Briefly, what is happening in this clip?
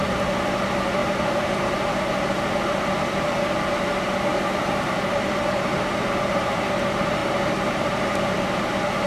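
Steady mechanical hum with several steady tones, unchanging throughout, from a running motor or fan.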